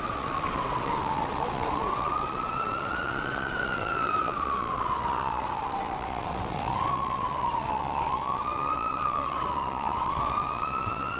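Emergency vehicle siren wailing, its pitch sliding slowly up and down with a few quicker rises in the middle, over the steady hiss of city street traffic. It cuts off suddenly near the end.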